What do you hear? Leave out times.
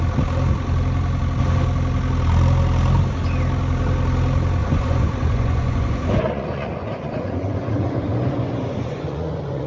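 Large truck engine running steadily, its note shifting a few times.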